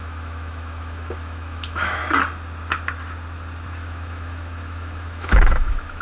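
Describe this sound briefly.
Plastic drink bottle handled and its cap screwed on.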